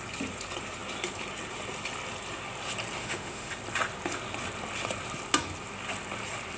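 A spoon stirring and scraping a sizzling onion, barbecue sauce and sugar mixture in a non-stick pot, with frequent light clicks of the spoon against the pan and one sharper knock near the end.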